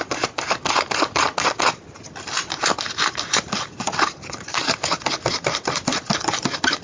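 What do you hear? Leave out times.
Scrap of paper rubbed over embossed metal foil to wipe black paint off the raised pattern: a fast, irregular scratchy rustle and crinkle that comes in spurts with short pauses.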